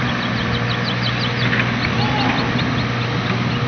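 Steady low machine hum with a faint steady higher tone, over which a bird gives a quick run of high chirps, about six a second, then a few more about two seconds in.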